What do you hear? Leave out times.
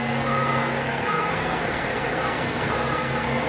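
Seagrave tiller ladder truck reversing, its backup alarm beeping steadily over the running engine.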